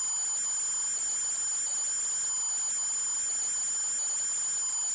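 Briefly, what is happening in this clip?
A loud, steady high-pitched whine over hiss, holding one pitch without change.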